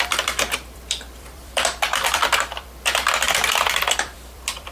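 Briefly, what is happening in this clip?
Computer keyboard typing.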